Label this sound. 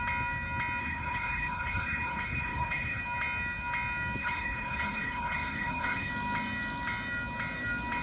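level crossing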